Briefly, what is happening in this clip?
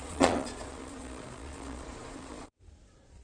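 Mutton curry sizzling as it is fried and stirred in an aluminium pressure cooker.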